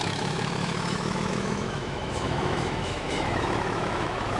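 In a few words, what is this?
diesel locomotive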